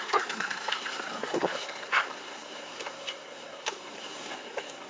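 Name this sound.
4x4 truck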